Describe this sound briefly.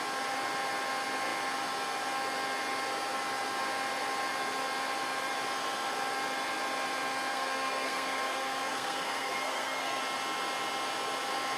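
Steady electrical hum, several fixed tones over a faint hiss.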